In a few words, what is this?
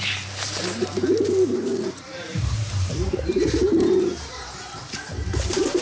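pigeon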